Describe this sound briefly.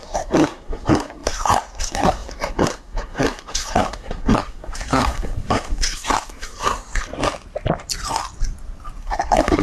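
Close-miked biting and crunching of frozen green ice blocks, with chewing between bites.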